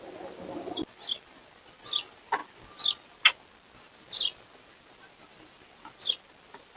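Short, high bird chirps, one every second or so, with a single sharp click about three seconds in. A few low thumps near the end.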